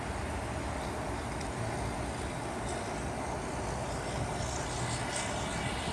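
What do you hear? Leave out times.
Steady rumble of road traffic on an elevated highway.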